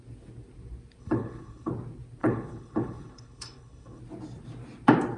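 Hand pressing and patting a glued paper piece down on a tabletop: four soft knocks about half a second apart, then a louder knock near the end.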